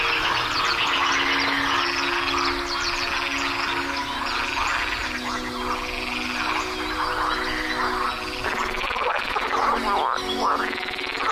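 Green water frogs croaking in a duckweed-covered pond: a chorus of calls throughout, with two loud, close rattling croaks about eight and a half and ten and a half seconds in.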